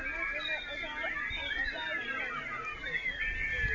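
A group choir's voices making many overlapping high sliding calls at once, in an improvised, animal-like vocal chorus.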